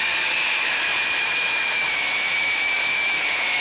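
Worx WG322 20V cordless chainsaw with a brushed electric motor running steadily at full speed, a high, steady whine from the motor and chain.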